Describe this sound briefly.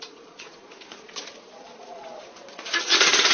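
Metal boat steering cable being pushed and worked into place: a few clicks.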